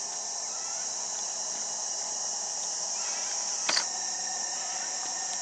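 Steady high-pitched chorus of insects, with a few faint short rising chirps over it. One sharp click or knock about three and a half seconds in.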